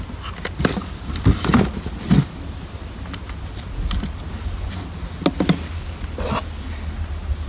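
Scattered clicks and knocks of a new Sterwins PCS2-35.3 chainsaw's plastic body and metal guide bar being handled as the saw is readied for fitting the bar and chain. The sharpest knock comes about one and a half seconds in.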